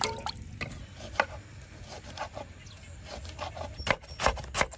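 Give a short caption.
Kitchen knife chopping through a root on a wooden cutting board.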